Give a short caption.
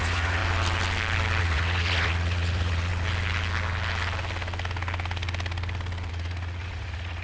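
Helicopter flying overhead, its rotor chopping in a rapid steady beat with a low engine drone, slowly fading as it flies away.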